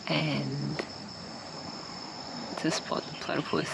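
A steady, thin, high-pitched insect trill, typical of crickets at dusk, under a woman's low voice. Her voice is heard briefly about half a second in and again near the end.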